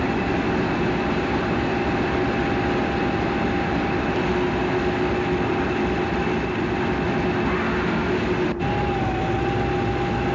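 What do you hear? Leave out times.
British Rail Class 50 diesel locomotive running, its English Electric V16 engine giving a steady drone with a high whine held on top.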